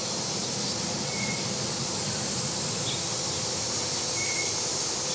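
Steady high-pitched drone of an outdoor insect chorus over a low rumble, with a few brief faint chirps.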